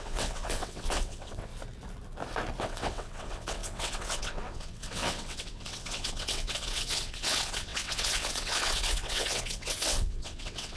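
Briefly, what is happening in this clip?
Shrink-wrap and a foil card pack from a 2016 Topps Tier One baseball box crinkling and tearing in the hands as they are opened, with irregular crackles throughout.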